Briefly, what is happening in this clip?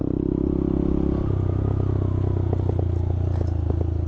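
Honda Grom (MSX125) 125 cc single-cylinder four-stroke engine running under way, its note shifting up and down several times as the throttle and gears change. Occasional knocks and rattles come from the bike riding over a rutted dirt track, heard through a helmet microphone.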